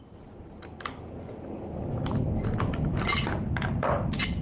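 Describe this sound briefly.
Hammer blows on metal bike parts.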